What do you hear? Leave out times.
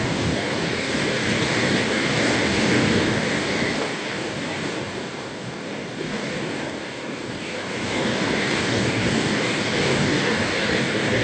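Ocean surf washing onto a sandy beach.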